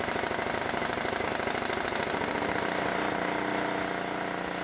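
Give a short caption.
Husqvarna ST124 snowblower's single-cylinder four-stroke engine on a cold start with the choke closed.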